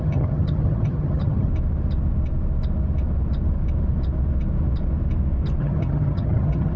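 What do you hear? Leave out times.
Steady drone of a Mercedes-Benz Atego 3030 truck's diesel engine and road noise heard inside the cab while cruising at highway speed.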